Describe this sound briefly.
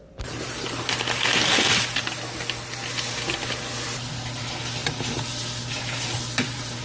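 Kitchen tap running into a stainless steel sink.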